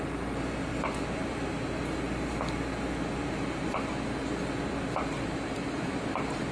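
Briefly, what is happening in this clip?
Kitchen knife slicing heirloom tomatoes and knocking on the cutting board.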